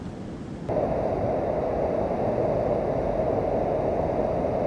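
Steady rush of river water pouring over a low dam and churning below it. About half a second in it jumps abruptly much louder and stays a steady, dense rush.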